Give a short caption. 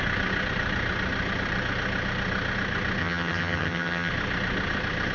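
CLAAS Talos 240 tractor's 95-horsepower diesel engine running steadily, heard close up, with a couple of brief knocks.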